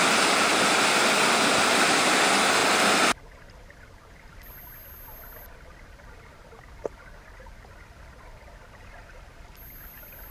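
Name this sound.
underwater ambience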